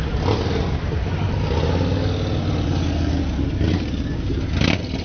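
Low, steady rumble of motorcycle engines running, with one engine note rising and falling in the middle. A brief sharp knock near the end.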